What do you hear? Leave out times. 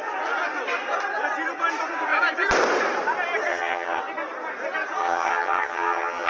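A crowd of men shouting.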